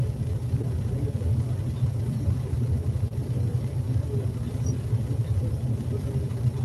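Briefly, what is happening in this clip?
Steady low rumble of room noise with no speech, unchanging throughout.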